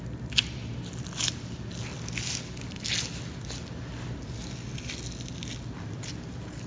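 Butcher's knife slicing through the fat and membrane of a Kuroge Wagyu beef outside plate, in short crisp crackling, scraping strokes with a few sharp clicks. A steady low hum runs underneath.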